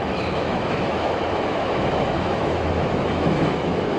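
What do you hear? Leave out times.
Moscow metro train running at speed, heard from inside a car: a steady rumble and hiss of wheels on rail and running gear in the tunnel.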